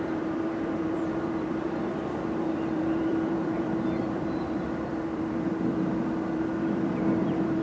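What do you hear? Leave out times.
Boeing 777-300 airliner's jet engines running as it taxis: a steady drone with a constant hum held through it.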